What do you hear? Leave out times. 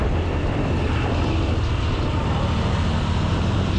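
Honda Dio scooter running steadily while riding, its engine hum mixed with wind buffeting the microphone.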